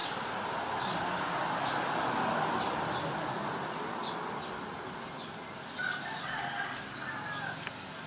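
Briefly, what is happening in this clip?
Background fowl calls.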